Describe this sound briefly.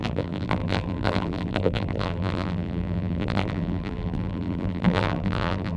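Komatsu PC45 mini excavator's diesel engine running steadily as the machine digs, with frequent irregular sharp clanks and knocks from the bucket and digging arm working in the earth.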